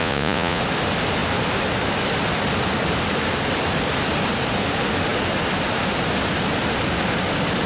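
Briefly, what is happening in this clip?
Muddy floodwater pouring over a mill dam and churning below it: a steady rush of water.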